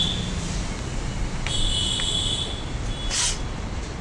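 A quiet pause with low hiss. A faint high-pitched tone runs briefly about two seconds in, and a short sniff through the nose comes near the end.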